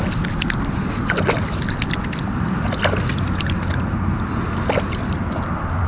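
Light sloshing and splashing of pond water at the bank, with scattered short clicks and rustles over a steady low rumble.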